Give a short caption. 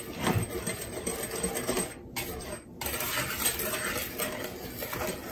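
Large metal balloon whisk stirring dry flour mix in a plastic mixing bowl: the wires rattle, clink and scrape against the bowl.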